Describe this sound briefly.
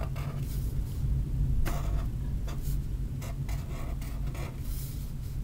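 Felt-tip marker pens writing on poster paper: short scratchy strokes at irregular intervals, over a faint low hum.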